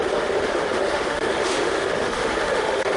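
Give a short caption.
Air-mix lottery ball drawing machine running: a steady rush from its blower, with the balls clattering inside the clear mixing chamber.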